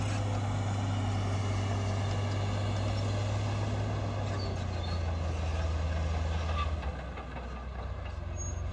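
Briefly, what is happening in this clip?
Heavy earth-moving machinery engine running loud and steady.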